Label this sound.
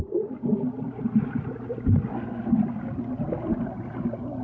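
water splash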